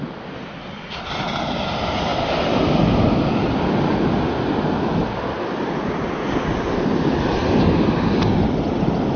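Surf washing onto the beach, mixed with wind rushing over the microphone, getting louder about half a second in.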